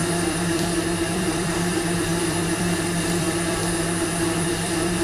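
Robotic MIG arc welding: the welding arc gives a steady, even hiss over a constant low hum, with no breaks while the torch runs along the seam.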